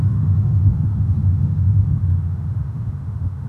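A low, fluttering rumble from the soundtrack of an outdoor home video of a child riding a bike, played over a conference room's speakers. It fades toward the end.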